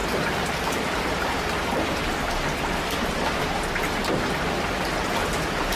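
Steady rain falling, an even hiss dotted with single drop hits; one louder drop strikes about four seconds in.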